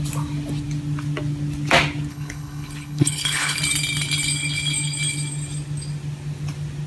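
A kitten batting a small plastic ball toy across a hard floor, the ball jingling and rattling for about three seconds from around the middle. A single sharp knock comes about two seconds in, and a steady low hum runs underneath.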